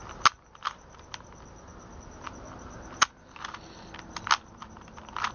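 Plastic Rubik's Cube layers clicking and clacking as faces are turned by hand, in a string of sharp clicks at irregular intervals while a move sequence is carried out.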